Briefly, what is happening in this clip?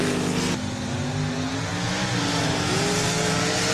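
Off-road race vehicle engines revving hard under acceleration, their pitch climbing and dropping. Four short clips are cut together, each ending abruptly.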